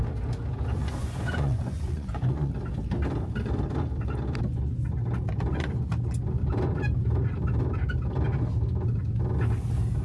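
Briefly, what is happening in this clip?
Inside the cab of a Winnebago Ekko camper van driving slowly: a steady low rumble of engine and tyres, with frequent light clicks and rattles.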